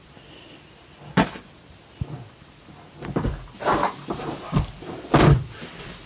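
A few knocks and thumps with some rustling in between: one thump about a second in, a scatter of knocks around four seconds, and the loudest thud about five seconds in.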